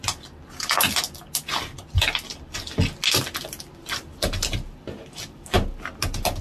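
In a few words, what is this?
slime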